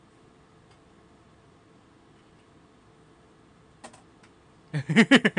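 A man laughs briefly near the end, a quick run of about six 'ha' pulses, after a few faint clicks in a quiet room.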